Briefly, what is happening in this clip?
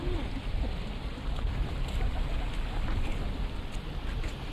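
Steady outdoor rushing noise.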